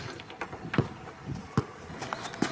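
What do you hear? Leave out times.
A football kicked at an Olight M2R Pro Warrior flashlight clipped to a metal goal frame: a run of sharp, irregular knocks and clatters as the ball strikes and the metal flashlight hits the wall and bounces on asphalt.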